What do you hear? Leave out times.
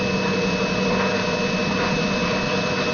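Steady low hum with hiss from an old film's soundtrack played through a television.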